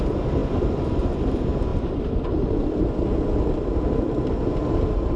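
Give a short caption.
Mack Granite plow truck's diesel engine running steadily while its front plow and wing push snow, a continuous loud rumble with a faint steady whine above it.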